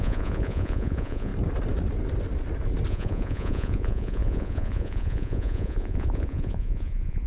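Mountain bike rattling down a rough, stony track: tyres crunching over loose rock, with scattered clicks and clatters from the bike, over a steady low rumble of wind on the handlebar camera's microphone.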